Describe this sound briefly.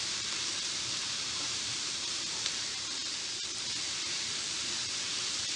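Chopped onions, carrot, green pepper and tomato sizzling in a frying pan as they are stirred with a wooden spatula: a steady frying hiss with a few faint clicks.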